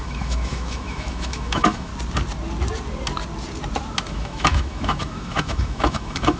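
Soft, scattered taps and clicks of a small sponge dabbing paint onto a model house's embossed brick wall and of the model being handled, with one sharper click about one and a half seconds in, over a faint low hum.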